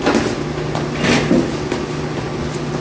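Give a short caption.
A few short knocks and clunks over a steady low hum.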